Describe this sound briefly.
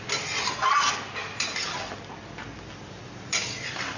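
A spatula scraping and knocking against a kadhai as chunks of mutton are stirred and turned in their own juices, in irregular strokes.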